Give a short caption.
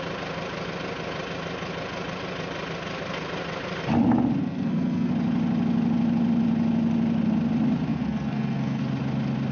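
Cat 308E mini excavator's diesel engine running.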